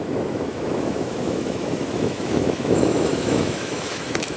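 A 2022 Subaru Forester Wilderness's 2.5-litre flat-four engine runs under light load as the SUV crawls slowly over a log-and-dirt ramp, with tyre and dirt noise. A few sharp clicks come near the end.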